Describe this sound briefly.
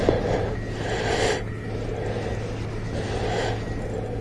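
A person breathing hard in steady, quick breaths while fighting a hooked fish.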